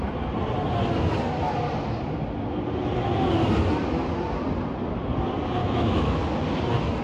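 Formula One cars' turbocharged V6 hybrid engines running at speed past a street circuit, the sound swelling and fading several times as cars go by one after another, each engine note sliding in pitch as it passes.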